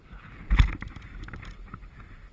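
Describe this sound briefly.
Snowboard sliding and carving through powder snow: a steady swishing hiss over a low wind rumble on the camera microphone, with a few sharp thumps.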